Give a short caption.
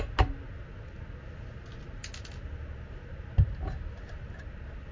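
Scattered metallic clinks, taps and knocks from a hub-motor wheel and hand tools being handled on a workbench, over a faint steady hiss.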